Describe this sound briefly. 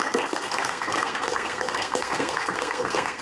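Audience applauding.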